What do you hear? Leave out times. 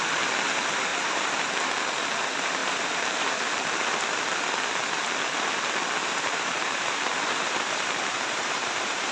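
Heavy rain pouring onto a wet road and dirt yard: a dense, even hiss that holds steady throughout.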